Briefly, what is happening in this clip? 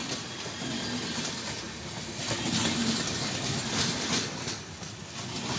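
Passenger train passing close at speed behind a WAP-7 electric locomotive.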